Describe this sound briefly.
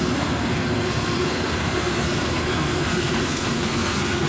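Cars of a loaded freight coal train rolling past close by: a steady rumble and rattle of wheels on rail, with a steady whine running underneath.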